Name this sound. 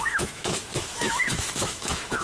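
puppy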